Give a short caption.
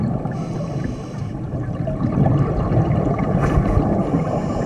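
Scuba diver breathing through a regulator underwater.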